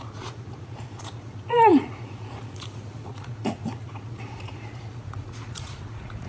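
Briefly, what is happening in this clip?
Close-up mouth sounds of eating a fried chicken wing: soft chewing and biting with scattered small wet clicks.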